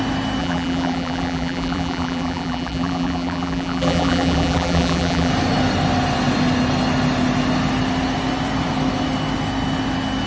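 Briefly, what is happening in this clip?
Krone Big X V12 self-propelled forage harvester running steadily at work while chopping maize: a constant low engine-and-chopper hum under a broad rushing noise, with a thin steady high whine on top.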